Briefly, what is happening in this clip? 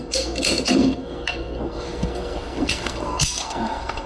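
PVC drain pipe being cut out by hand.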